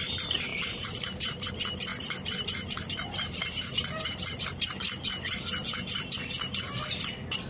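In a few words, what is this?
spoon stirring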